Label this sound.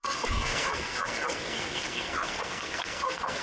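chicken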